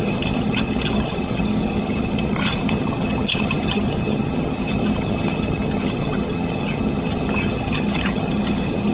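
Steady hum inside a vehicle's cab with its engine running, under faint wet mouth sounds of someone tasting a milkshake, and a small click about three seconds in.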